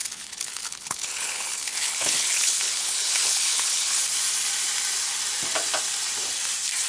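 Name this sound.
frying steak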